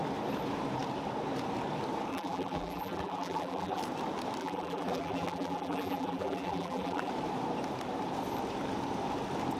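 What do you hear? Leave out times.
Steady running noise of food-packaging machinery.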